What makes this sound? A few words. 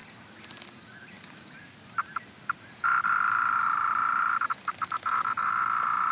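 cicada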